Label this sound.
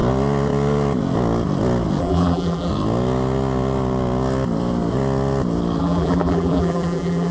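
mower engine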